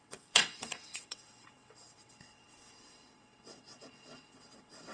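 Ballpoint pen writing on paper: short scratchy strokes in two spells. About half a second in there is a sharp knock, the loudest sound, as of the pen or hand striking the paper and desk.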